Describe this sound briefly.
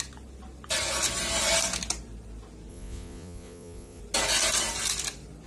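Metal slotted spatula scraping across baking paper on a baking tray as it slides under cookies to lift them.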